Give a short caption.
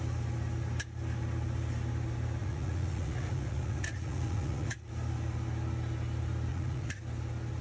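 Loud, steady roar of a gas wok burner under a large wok of frying noodles.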